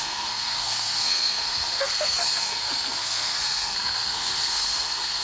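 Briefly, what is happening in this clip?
Angle grinder with an abrasive disc running steadily as it grinds the charred top off a burnt pizza, a constant high motor whine over a grinding hiss.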